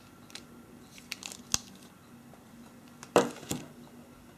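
Clear plastic bag around a phone battery crinkling as it is handled, with a few sharp clicks and rustles as it is set down on a table: a sharp click under two seconds in, two louder rustles a little past three seconds, and a last click near the end.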